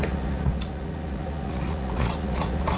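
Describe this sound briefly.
A metal spoon scraping the seeds and stringy pulp out of halved pie pumpkins.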